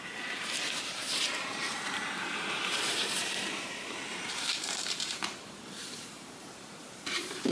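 Rotary cutter blade rolling through a double layer of microfiber fabric on a cutting mat: a faint, steady scratchy noise for a few seconds, followed by a few light clicks.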